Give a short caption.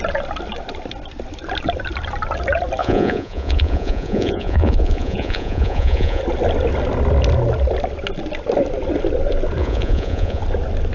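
Underwater sound through an action camera's housing in shallow sea water: a steady low rumble and gurgling of moving water.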